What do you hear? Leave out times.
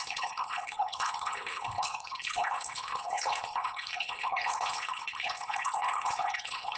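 Water trickling and splashing steadily, a bright, unbroken babble with no deep rumble.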